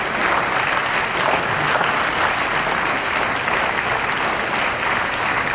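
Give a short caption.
Audience applauding steadily without a break, an ovation at the close of a performance.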